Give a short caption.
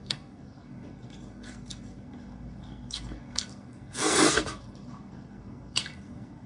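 Close-up eating sounds of someone eating by hand: faint chewing and small mouth clicks.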